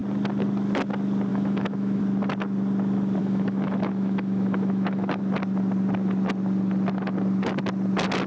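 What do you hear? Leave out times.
Shelby Cobra roadster's V8 engine running at a steady cruise, a constant low drone that holds one pitch.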